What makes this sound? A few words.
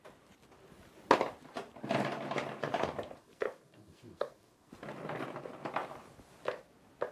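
firework stars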